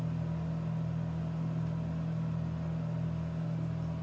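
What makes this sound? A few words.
machine hum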